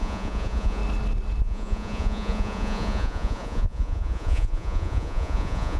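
Mobile crane's engine running with a steady hum while the crane holds a suspended load, fading about three seconds in, under wind rumbling on the microphone.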